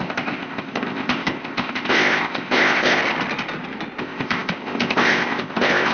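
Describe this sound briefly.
A moving train: wheels clattering over the rails with a steady rattle and rumble.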